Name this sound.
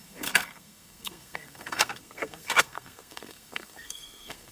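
footsteps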